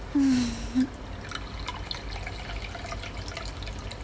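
A porcelain tea set on a tray being handled on a wooden table: a short low scrape early on, another brief one about a second in, then faint light clinks.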